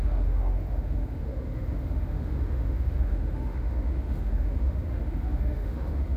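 Car ferry's engines running, a steady low rumble with a constant hum over it, while the ship lies at the dock with its ramp down. Passengers' voices are faintly mixed in.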